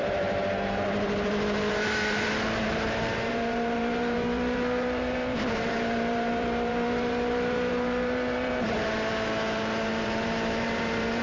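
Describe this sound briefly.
Ferrari F430 GT2 race car's V8 heard from inside the cockpit at full throttle.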